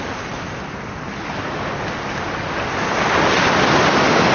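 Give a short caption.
Ocean surf breaking and washing up a sandy beach.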